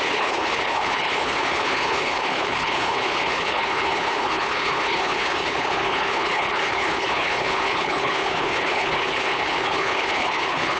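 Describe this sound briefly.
Small gasoline engine of a band sawmill running at speed while the band blade cuts along a log.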